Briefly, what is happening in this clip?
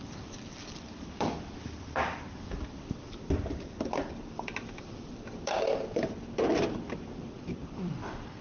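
Kitchen work sounds.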